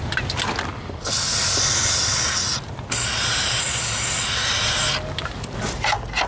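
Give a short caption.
Short scraping strokes.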